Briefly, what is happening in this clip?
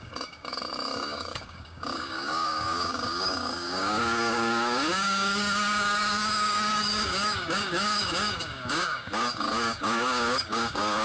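Yamaha YZ two-stroke dirt bike engine on a steep trail climb.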